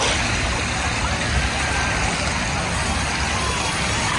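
Choppy lake water splashing and lapping against the shore, with a steady low wind rumble on the microphone.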